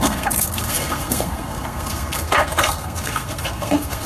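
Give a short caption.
Hands handling a towing wiring harness and its plastic plug connectors against a pickup's frame, making scattered light knocks and rubbing.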